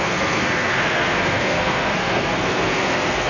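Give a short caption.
Several go-kart engines running together as the karts race round an indoor track, a steady dense drone whose pitch swells and fades as karts accelerate and pass. The hall adds a reverberant wash.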